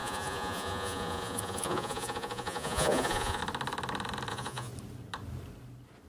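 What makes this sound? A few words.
fly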